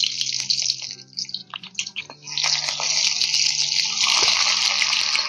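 Chopped onions sizzling loudly in hot mustard oil in a kadai. The sizzle drops back about half a second in, with a few light clicks, and surges again from about two seconds in.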